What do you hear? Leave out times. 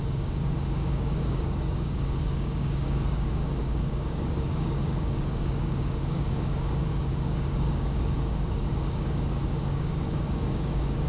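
Helicopter in flight: a steady, loud drone of engine and rotors with a strong low hum.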